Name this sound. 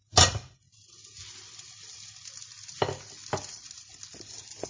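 frying pan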